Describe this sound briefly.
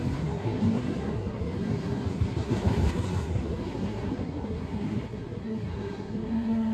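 A Union Pacific grain train rolling past: a continuous rumble of wheels on rail.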